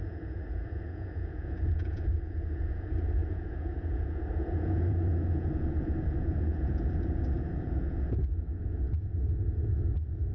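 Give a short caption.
Heavy low rumble inside the cockpit of a Dash 8-Q400 rolling out on the runway after touchdown: its two Pratt & Whitney PW150A turboprop engines and propellers together with the wheels on the runway.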